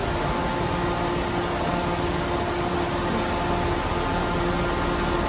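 Steady mechanical hum of an enclosed railway station platform, with a few constant humming tones running through a level background noise.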